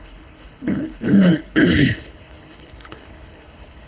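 A man coughing: three coughs in quick succession, starting about a second in, followed by a few faint clicks.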